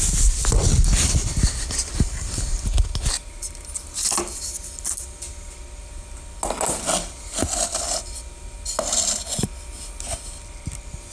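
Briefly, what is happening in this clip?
Handling noise from a phone being moved and set up right at its own microphone.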